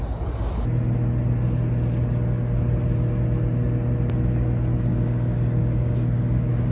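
Steady low mechanical hum, like a fan or appliance running, with a few faint higher steady tones. It sets in about half a second in and holds unchanged, with a few faint ticks.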